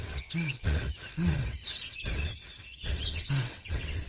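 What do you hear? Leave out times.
Birds chirping repeatedly in woodland, short rising and falling calls throughout.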